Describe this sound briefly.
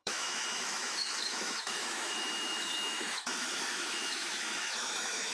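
Benchtop drill press spinning up and running steadily while its bit bores out the waste in a wooden tray's pockets.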